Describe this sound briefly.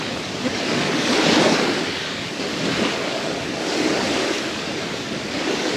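Small waves washing onto a sandy beach.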